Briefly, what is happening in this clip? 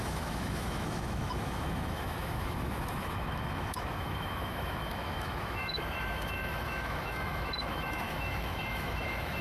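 BNSF diesel freight locomotive's air horn.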